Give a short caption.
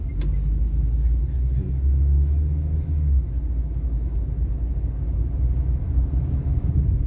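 A car driving on a city street, heard from inside the cabin: a steady low rumble of engine and road noise, swelling a little at times.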